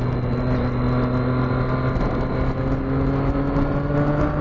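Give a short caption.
Motorcycle engine cruising at highway speed over a steady hiss of wind and wet road.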